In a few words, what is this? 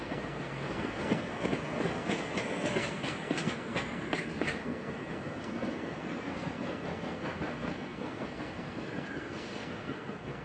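steam train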